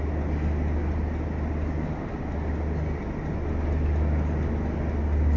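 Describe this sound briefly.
Passenger coaches of a train rolling past at a platform: a loud, steady low rumble that swells and dips.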